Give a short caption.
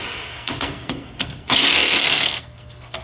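Power tool driving fasteners in three short bursts, its motor whine wavering.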